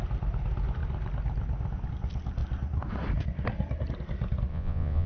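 Heavy low rumble of wind buffeting and handling on an action camera's microphone, with scattered knocks and scrapes as the camera is jostled.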